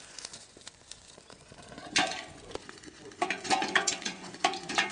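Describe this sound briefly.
Water poured from a clay jug into a stainless-steel samovar, a steady splashing rush that rises slightly in pitch as the urn fills.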